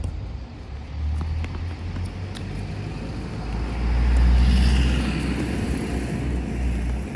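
A road vehicle passing: a low rumble that swells to its loudest about halfway through and then eases, over a few faint tennis-ball strikes from the rally.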